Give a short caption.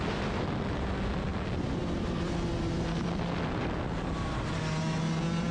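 Onboard sound of a Rotax 125 DD2 EVO two-stroke kart engine at racing speed, its revs climbing on the straights and falling into the corners several times over.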